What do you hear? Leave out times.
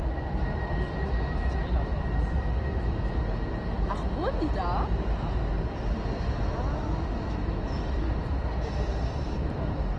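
Steady wind noise rumbling on the microphone high up on a stationary fairground ride, with faint, indistinct sounds of the fairground and voices far below.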